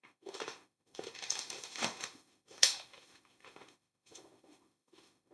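Hard candy being crunched between the teeth, a series of crisp crunches, with one sharp crack just under three seconds in as the loudest sound. After that come fainter short crackles of a plastic water bottle being handled as its cap is twisted open.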